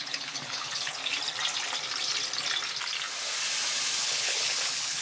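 Small whole fish frying in hot oil, a crackling sizzle that swells into a louder, steady hiss about three seconds in.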